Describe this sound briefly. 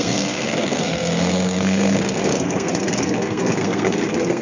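Several old two-stroke motorcycles running together and revving as riders set off, their engines blowing blue exhaust smoke.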